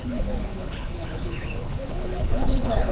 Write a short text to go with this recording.
… I wanted to capture the peaceful sounds of the bush in Sikalenge before our meeting with the Women’s Forum started… but it turned out not all that peaceful…